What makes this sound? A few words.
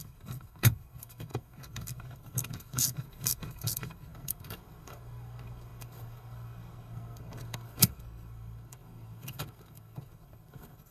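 door trim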